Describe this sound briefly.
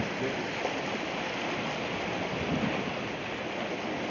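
Ocean surf washing onto the shore, with wind buffeting the microphone.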